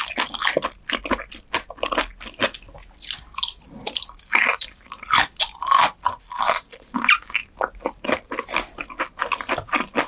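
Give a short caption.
Close-miked chewing of raw gizzard shad eaten bone-in.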